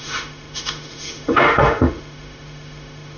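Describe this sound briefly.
Tarot cards being gathered up off a cloth-covered table.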